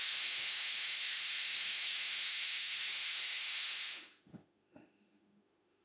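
A loud, steady hiss that cuts off about four seconds in, followed by two faint clicks.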